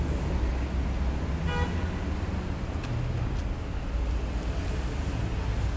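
Street traffic: cars running with a steady low rumble, and a short car horn toot about one and a half seconds in.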